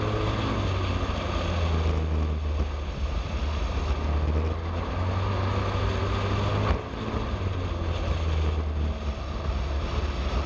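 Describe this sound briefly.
A Super Pro racing truck's engine at racing speed, heard from on board. The revs climb and fall again and again as it laps the oval, with brief drops as the throttle comes off.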